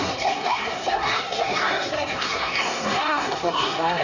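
Children in the audience shouting and chattering in high voices, many at once, with a single short impact about three seconds in.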